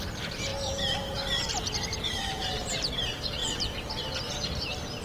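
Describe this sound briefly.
Several songbirds chirping and singing at once, with many short, quick notes overlapping, over a low steady rumble.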